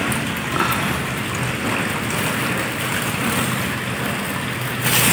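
Steady rushing background noise with no clear source, with a brief louder rustle about four and a half seconds in and a short click at the very end.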